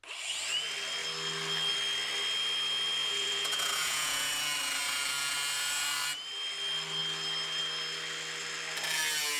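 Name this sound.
angle grinder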